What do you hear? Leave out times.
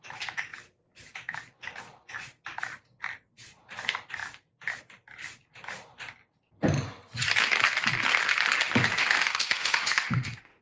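An aerosol spray-paint can shaken with its mixing ball rattling.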